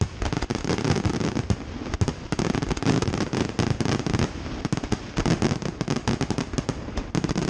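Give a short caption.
Aerial fireworks display: a dense, continuous barrage of shell bursts, bangs and crackling.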